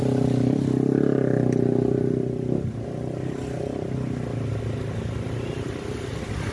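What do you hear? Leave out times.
A motor vehicle's engine running.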